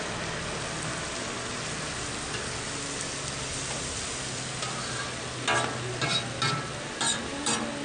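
Food sizzling steadily on a street-stall toast griddle. In the last few seconds there is a quick run of sharp clacks.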